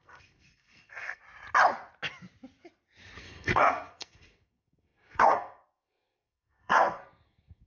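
French bulldog barking: four loud, short barks about a second and a half apart, with a few softer sounds between the first three.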